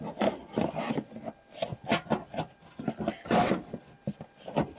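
Irregular clicks, knocks and rustling of hands and small parts being handled around the carburettor of an old Holden ute's engine bay, with a sharper knock about half a second in and another near the end.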